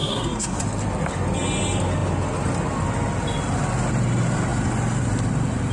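Street ambience: a steady low hum of road traffic, with a few faint clicks about half a second in.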